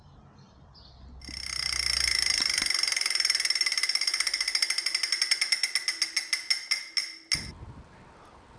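Rapid metallic ratcheting ticks, like a spinning wheel's ratchet running down: they start fast about one and a half seconds in, slow steadily to separate clicks, and cut off with a thud near the end.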